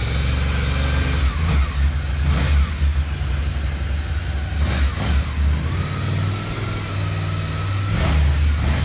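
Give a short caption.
Ducati Scrambler Icon 2019's 803 cc air-cooled L-twin engine running at idle and revved several times through its exhaust.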